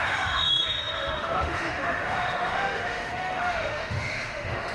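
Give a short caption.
Indoor volleyball gym sound: players calling out and chatting, with volleyball hits and bounces on the court and short high-pitched squeaks, all echoing in a large hall.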